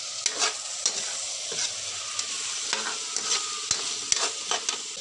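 Chicken pieces sizzling in oil in a wok while a metal spoon stirs them, scraping and tapping against the pan about a dozen times over the steady sizzle.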